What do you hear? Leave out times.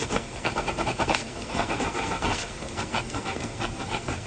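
Fine steel #8 nib of a Jinhao X159 fountain pen scratching faintly across grid paper in short, irregular strokes as words and zigzag test lines are written. A steady low hum runs underneath.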